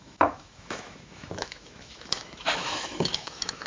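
A knock as a paint tin is set down on a wooden worktop, followed by scattered light clicks and soft handling sounds around a plastic roller tray.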